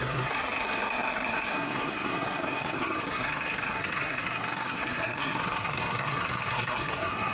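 Tata LPT 1109 truck's diesel engine idling steadily.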